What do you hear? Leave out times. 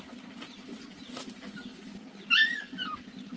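Two dogs play-fighting.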